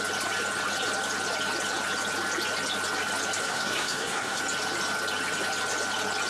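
Aquarium water circulating through the tank's filter, trickling and splashing steadily with fine droplet patter, over a steady high tone.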